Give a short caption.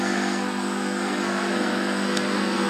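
Tank column's diesel engines running as the tanks approach along a road: a steady low drone that grows gradually louder.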